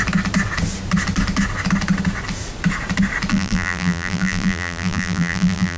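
Pen stylus on a graphics tablet writing out words by hand: a quiet, rapid, irregular run of small clicks and taps.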